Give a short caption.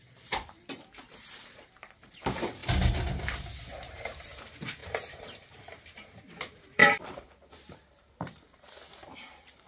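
Steel trowel and hand float scraping and clinking against a basin of mud plaster and smoothing it onto a wall, in scattered short scrapes and taps.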